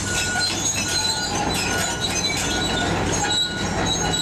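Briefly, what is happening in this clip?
Demolition machinery at work: a steady diesel engine drone under high metallic squealing and grinding.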